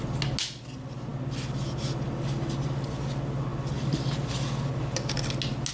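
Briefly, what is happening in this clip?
Plastic clicks and snaps as a rubberized snap-on case is handled and pressed onto a T-Mobile G1 phone, with a few sharp louder snaps, over a steady low hum.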